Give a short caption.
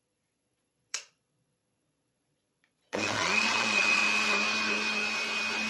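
Countertop electric blender blending a thick milk-and-cheese mixture.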